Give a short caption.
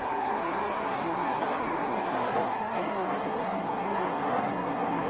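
JR West 221 series electric train on a rapid service passing through the station at speed without stopping.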